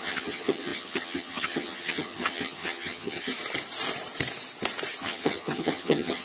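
Hand rubbing a crumbly flour, sugar and margarine topping mixture in a stainless steel bowl: fingers scraping through the crumbs and knocking against the metal in quick, irregular strokes.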